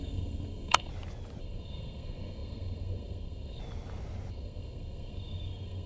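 A small bird chirping over and over in short, high calls. There is a sharp click about half a second in.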